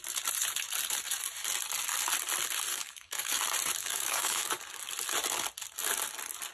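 Clear plastic packaging of a diamond painting drill pack crinkling as it is handled and pulled open by hand. There is a short break about three seconds in.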